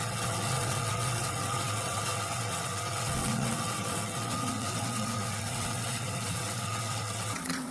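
Mini metal lathe running steadily with a motor hum and whine while a 2.5 mm hole is drilled into the aluminium part. It is switched off with a click about seven seconds in, and the sound dies away.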